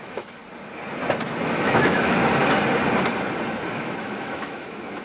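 Train running on rails: a rumble with a few sharp clicks that swells about half a second in, is loudest around one and a half to two and a half seconds in, then slowly eases.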